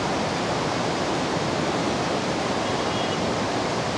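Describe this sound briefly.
Steady, loud rush of the flooded Krishna River's turbulent water churning in standing waves below the Prakasam Barrage.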